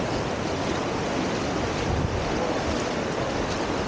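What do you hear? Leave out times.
Shallow surf washing over a sandy shore and around wading feet, a steady rushing wash, with wind buffeting the microphone.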